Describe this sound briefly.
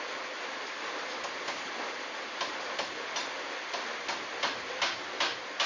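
Hammer blows on wooden wall cladding boards, nailing them up.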